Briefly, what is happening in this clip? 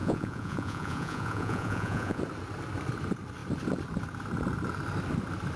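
Fishing boat's engine running steadily under wind and water noise, with scattered knocks.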